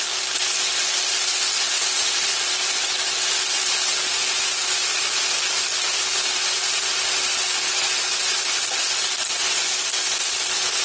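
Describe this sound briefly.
Tofu slices shallow-frying in oil in a nonstick pan: a steady sizzle.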